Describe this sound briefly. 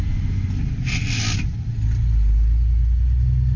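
Grain truck's diesel engine running, heard from inside the cab as a steady low rumble.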